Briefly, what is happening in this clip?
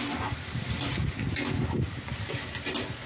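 Taro root slices deep-frying and browning in hot oil with a continuous sizzle, while a perforated steel skimmer stirs them, scraping and clinking against the pan again and again.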